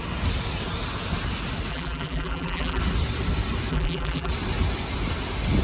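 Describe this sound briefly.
A car being driven: steady road and engine noise heard from inside, with a heavy low rumble.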